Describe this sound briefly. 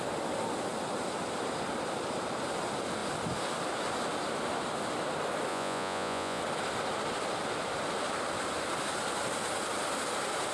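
Surf breaking and washing up the beach.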